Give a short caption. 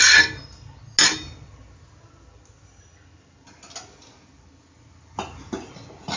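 Metal utensil knocking and scraping on a dosa tawa.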